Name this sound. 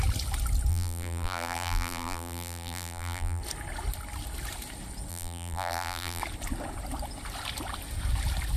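water splashing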